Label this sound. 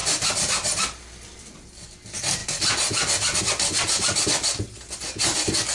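hacksaw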